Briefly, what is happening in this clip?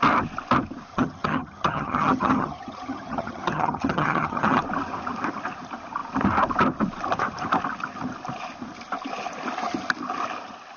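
Stream water rushing and splashing around a kayak running small rapids.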